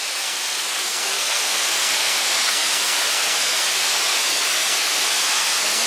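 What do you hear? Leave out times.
Steady rushing of a waterfall, an even hiss of cascading water that holds unchanged.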